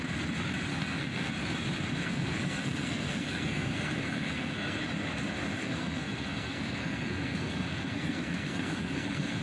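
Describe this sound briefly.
Freight cars of a passing manifest train rolling by at trackside: the steady rumble of steel wheels on rail, holding even throughout.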